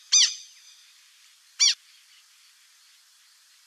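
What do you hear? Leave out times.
Buff-necked ibises calling.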